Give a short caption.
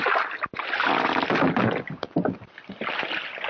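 Wooden oars knocking and clattering against a rowing skiff's rowlocks and hull as they are handled, with water splashing as the blades go in.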